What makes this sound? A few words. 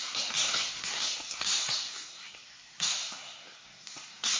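footsteps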